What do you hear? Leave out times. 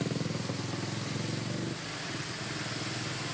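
Street traffic heard from inside a minibus.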